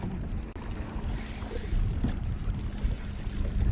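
Low wind rumble on the microphone and water noise on an open boat, with a faint steady hum underneath.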